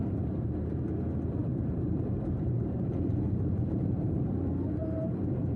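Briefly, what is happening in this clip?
Steady, low rumble of a car's road and engine noise heard from inside the cabin while driving at an even pace.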